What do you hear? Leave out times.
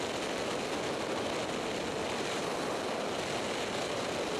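KTM 620 LC4 single-cylinder four-stroke engine running under way on sand, mixed with wind rushing over the microphone.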